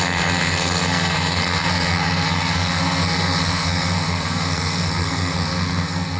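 Multirotor crop-spraying drone's rotors humming steadily as it flies away, growing gradually fainter.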